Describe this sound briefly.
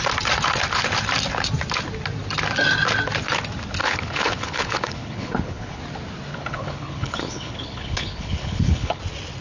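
Salted, turmeric-dusted fish being shaken and tossed in a woven bamboo basket.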